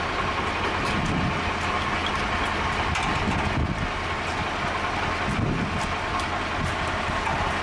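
A steady engine drone with a low hum underneath and a few light clicks.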